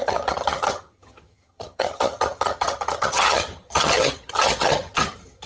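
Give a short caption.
Plastic sport-stacking cups clattering rapidly as they are stacked up into pyramids and swept back down. The sound comes as fast runs of light clicks and knocks with two short silent breaks early on.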